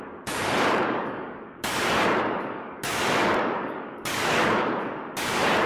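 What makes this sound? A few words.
handgun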